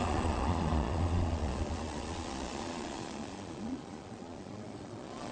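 A fountain and fireworks show running: a deep rumble under a rushing noise, strongest at first, then fading away over a few seconds before swelling again at the very end.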